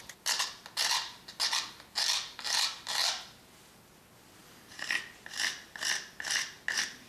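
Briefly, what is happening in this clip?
A small carving knife shaving a wooden spoon.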